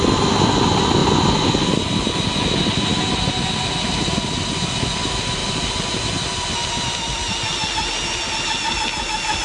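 Makita brushless cordless drill in low gear (speed one, drill mode) driving a large wood auger bit into a tree stump. The motor starts suddenly and runs under heavy load with a steady whine that sinks slightly in pitch as the bit bores deeper, mixed with the noise of the bit chewing through the wood.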